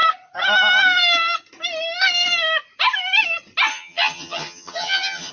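A puppy shut in a wire crate whining: about eight short, high-pitched whines one after another, some wavering up and down in pitch.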